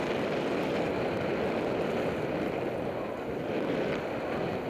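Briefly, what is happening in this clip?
Wind rushing over the camera microphone during a fast mountain-bike descent on a dirt track, loud and steady.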